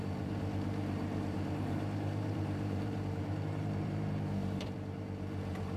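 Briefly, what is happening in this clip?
Zamboni ice resurfacer's engine running steadily as the machine drives over the ice.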